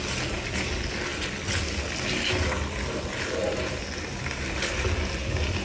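Spatula stirring chicken and vegetables in a thick sauce in a non-stick frying pan, with a few short scrapes and taps against the pan, over a steady low hum.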